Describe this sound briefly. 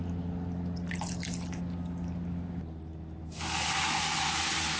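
Wet, water-soaked ears of corn in their husks sizzling on the hot grates of a gas grill.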